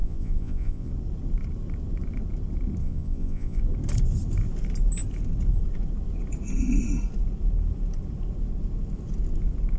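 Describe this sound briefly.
Car running, with a steady low rumble of engine and tyres on a snow-packed road heard from inside the cabin.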